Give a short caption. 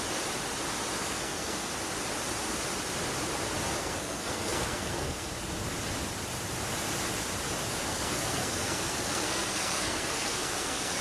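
Sea surf.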